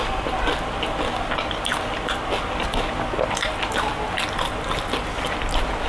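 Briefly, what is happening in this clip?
A person chewing a mouthful of gado-gado, vegetables in thick peanut sauce, with many small wet clicks and crunches scattered irregularly throughout.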